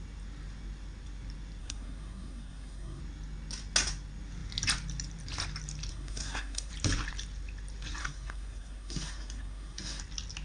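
Raw shrimp squeezed and rubbed by hand in a plastic bowl of water: irregular wet squelches and squishes, which start about three and a half seconds in.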